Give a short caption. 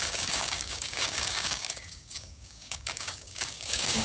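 Dry fallen leaves crackling and rustling as someone moves and works among them.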